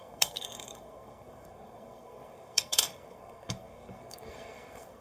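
An eating utensil clinking against a bowl: a few sharp clicks at the start, a quick cluster about two and a half seconds in, and a softer knock about a second later.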